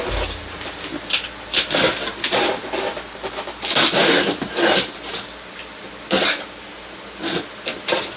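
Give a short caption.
Cardboard shipping case being cut open and its shrink-wrapped boxes taken out and set down: irregular scrapes, rustles, clicks and a few dull thumps.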